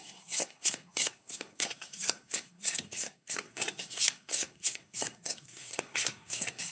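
A deck of tarot cards being shuffled by hand: a steady run of quick, soft card slaps and rustles, about three to four a second.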